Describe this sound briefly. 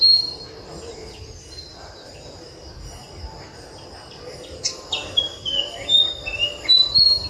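Fantail flycatcher singing.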